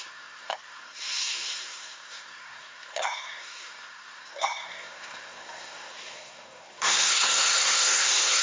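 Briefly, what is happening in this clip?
Makita circular saw running on an aluminium guide track and cutting a wooden board.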